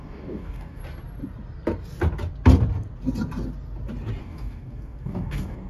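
A few scattered knocks and clunks from household objects being handled and set down, the loudest about two and a half seconds in.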